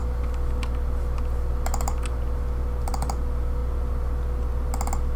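Clicking at a computer desk: a couple of single clicks, then three quick clusters of clicks about a second apart, over a steady electrical hum.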